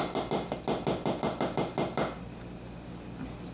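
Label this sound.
kitchen knife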